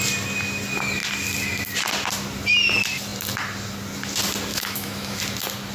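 A small folded paper box handled in the fingers: light clicks, taps and rustles of paper and card, over a steady low hum. A thin high tone sounds for about two seconds near the start, and a short squeak about two and a half seconds in.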